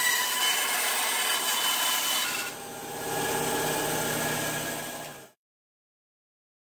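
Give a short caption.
Bandsaw running and cutting through the plastic body of a Nerf crossbow.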